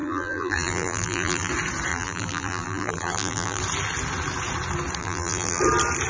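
Beaten egg mixture sizzling in melted butter in a frying pan as it is stirred with a wooden spatula: a steady hiss that comes up about half a second in.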